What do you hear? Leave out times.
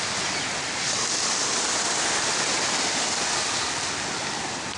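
Small waves washing onto a shallow sandy shore.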